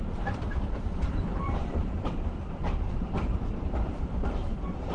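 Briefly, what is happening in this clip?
Train wheels running on the track, a steady low rumble with repeated sharp clicks over the rail joints, heard from inside a wooden heritage railway coach.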